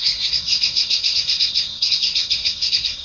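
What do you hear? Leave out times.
Outdoor birdsong over a steady high insect buzz.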